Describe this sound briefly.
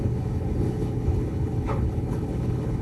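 A few scattered light clicks and taps as the plastic parts of a homemade PVC pump housing are handled and fitted together, over a steady low background hum.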